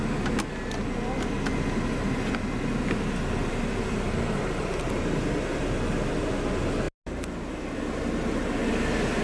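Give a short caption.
Steady hum inside a coach cabin, with the bus engine and ventilation running and indistinct voices underneath.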